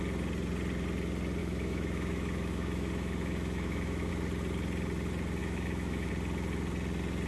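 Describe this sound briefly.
Kubota compact tractor's diesel engine running steadily while the tractor drives along a gravel driveway, heard close up from the operator's seat.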